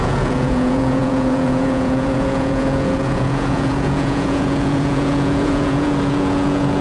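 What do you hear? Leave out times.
BMW E28's M50B25 2.5-litre inline-six engine pulling hard, heard from inside the cabin.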